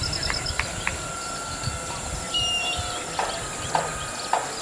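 Birds calling in open air: a few short clicks in the first second, a brief high chirp about halfway through, then a run of short hollow knocking notes about two a second.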